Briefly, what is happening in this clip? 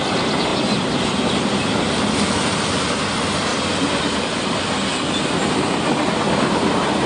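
Long freight train of flat wagons loaded with tanks, hauled by an electric locomotive, passing close by with a steady rumble and wheel clatter.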